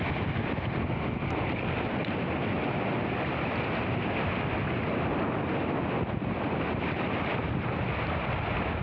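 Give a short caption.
Steady loud rushing of wind on the microphone over moving sea water, unbroken and without distinct events.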